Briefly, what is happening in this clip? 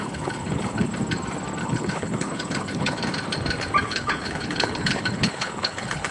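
A horse trotting, its hoofbeats on the arena footing heard as a run of short clicks, over a steady high-pitched whine.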